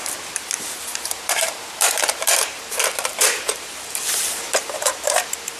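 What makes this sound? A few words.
rifle magazine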